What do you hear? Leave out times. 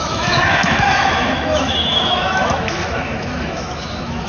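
Indoor volleyball play: repeated sharp thuds of the ball being hit and bouncing on the court, with players' voices calling out. The hall is reverberant.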